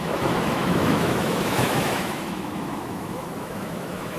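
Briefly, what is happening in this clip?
Sea waves and wind on open water: an even rush that swells and eases in three slow surges.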